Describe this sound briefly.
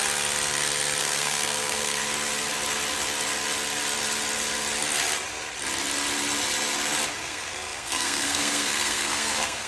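FLEX 24V cordless SDS Plus rotary hammer drilling into a concrete floor: a loud, continuous hammering rattle with a steady motor whine.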